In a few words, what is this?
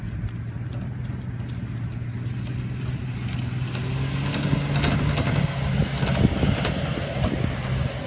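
SUV engine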